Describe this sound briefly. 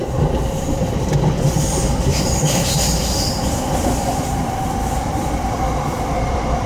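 Running noise inside a JR Ueno-Tokyo Line commuter train: wheels rumbling on the rails under a steady whine.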